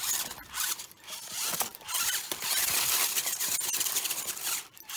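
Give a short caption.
High-pitched whine of a 1:16 scale RC rock bouncer's small electric motor and gears, starting and stopping in short bursts of throttle as the truck clambers over creek-bed rocks, with tyres scraping on stone.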